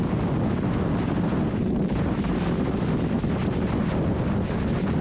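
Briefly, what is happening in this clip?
Heavy wind buffeting on the microphone over the steady drone of a first-generation Suzuki GSX1300R Hayabusa's inline-four engine cruising at motorway speed.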